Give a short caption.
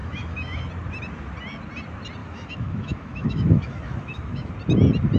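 Many birds calling, short chirping notes repeated over and over, over a steady background hiss.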